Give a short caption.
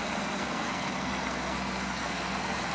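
Scania diesel engine of a Bruks wood chipper running steadily under a constant load.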